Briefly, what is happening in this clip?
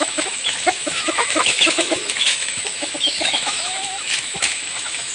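Chickens clucking on and off, over a thin steady high whine.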